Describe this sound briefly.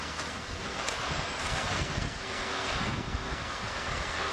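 Heavy ore truck's diesel engine running.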